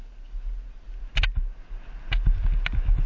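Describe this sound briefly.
Downhill mountain bike descending a rough dirt trail, heard from a camera mounted on the rider: a steady wind and tyre rumble with frequent sharp clicks and rattles from the bike jolting over bumps, busiest in two long stretches separated by a brief quieter moment.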